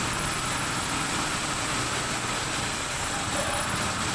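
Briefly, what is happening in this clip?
Table-mounted circular saw running steadily with a high whine while wood slats and branches are fed through the blade and cut.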